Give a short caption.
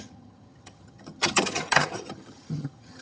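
Marantz 5220 cassette deck's piano-key transport buttons clicking as playback is stopped.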